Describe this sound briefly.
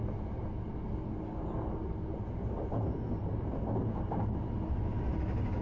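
Running sound inside a Hankyu 1000 series electric train car at speed: a steady rumble of wheels on rail with a few knocks from rail joints.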